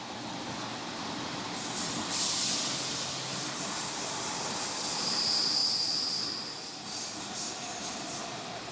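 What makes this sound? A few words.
subway train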